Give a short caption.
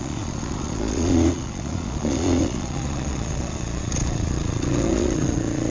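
Husqvarna FE450's single-cylinder four-stroke engine being ridden hard, its pitch climbing and falling with the throttle, with several sudden drops in loudness where the throttle is shut off.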